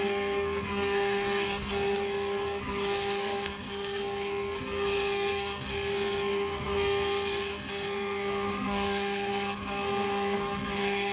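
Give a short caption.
CNC engraving machine spindle cutting a design into a metal plate with a pointed engraving bit.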